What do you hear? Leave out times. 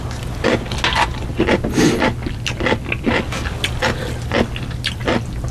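Close-miked crunching and chewing of crisp yellow pickled radish (danmuji): a run of sharp, irregular crunches.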